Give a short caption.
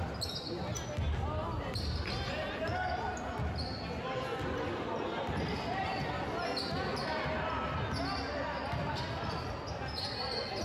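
A basketball bouncing on a gym's hardwood floor during play, with short high sneaker squeaks scattered through and players' and onlookers' voices in the hall.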